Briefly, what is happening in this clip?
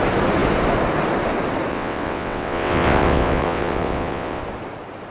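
Rough surf breaking and washing over lava rocks, in two surges.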